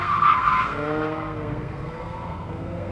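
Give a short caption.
Car engine revving up and down, heard from inside the open cockpit of a roadster.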